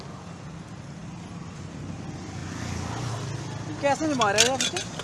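Steady low street-traffic hum, with a high-pitched voice speaking briefly near the end.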